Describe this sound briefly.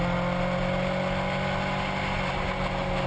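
Motorcycle engine running at a steady cruising speed under a rush of wind and road noise.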